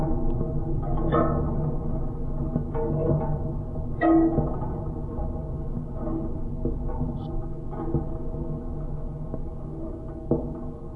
Aglona, Latvia, cinetic sculpture
Geophone recording of wind/cinetic sculpture on Christ King Hill